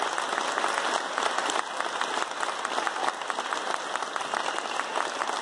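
Audience applauding: many hands clapping in a steady, dense patter, with single claps close by standing out.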